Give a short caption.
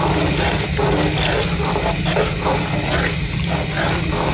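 A spoon stirring a pot of hot corn and vegetable soup with a repeated swishing, as cornflour slurry is stirred in to keep lumps from forming.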